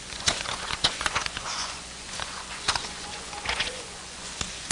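Soft rustles and flicks of thin Bible pages being leafed through, a few scattered short sounds over near silence with a faint low hum.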